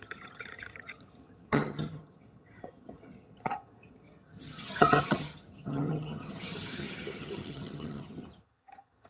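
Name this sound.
pouring liquid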